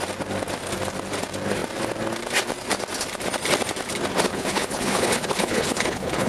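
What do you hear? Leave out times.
Car engine and tyre noise heard inside the cabin while driving on a rutted ice and snow track, with many ticks and knocks from the rough surface.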